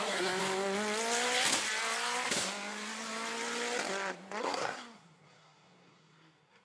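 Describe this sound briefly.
Lancia Delta Evo E1 hillclimb race car engine accelerating hard, revving high and dropping back through quick gear changes as the car passes and fades away.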